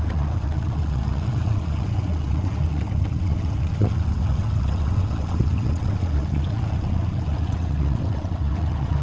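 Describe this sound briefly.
Boat motor running steadily under way, a low hum with water rushing and gurgling along the hull.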